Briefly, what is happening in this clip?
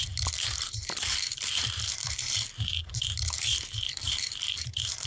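Continuous crunching and grinding of a silicone spatula mashing and stirring hard sugar sprinkles in a ceramic bowl.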